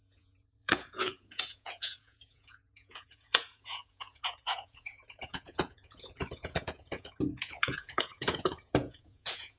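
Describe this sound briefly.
Cardboard box being opened by hand: the flaps and the paper insert give scattered taps, clicks and rustles.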